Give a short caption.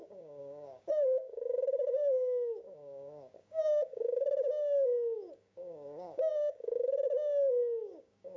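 White albino puter (Barbary/ringneck dove) cooing persistently.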